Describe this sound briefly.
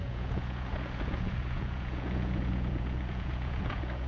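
Volvo ECR50 mini-excavator's diesel engine running steadily under hydraulic load while the machine slews and works its boom and arm, with a few brief knocks.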